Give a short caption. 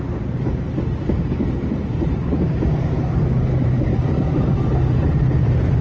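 Metra bilevel commuter train rolling past, the wheels clicking over the rail joints.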